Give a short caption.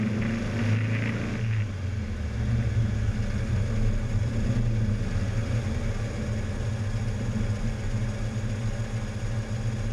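Air-cooled Volkswagen flat-four engine running while the car is driven, heard close up from inside its engine bay.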